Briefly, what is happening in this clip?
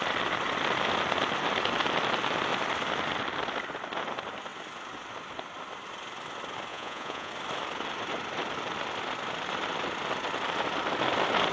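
Go-kart engine running hard on track, heard from the driver's seat with wind buffeting the microphone into a coarse crackle.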